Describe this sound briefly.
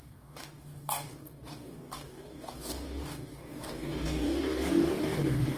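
Close-miked eating: crisp crunching bites and chewing, with sharp crunches scattered all through.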